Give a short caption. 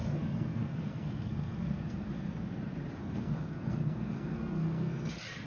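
A motor vehicle engine running steadily with a low hum, broken by several short hisses.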